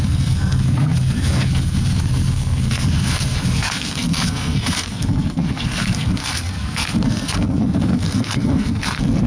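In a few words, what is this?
footsteps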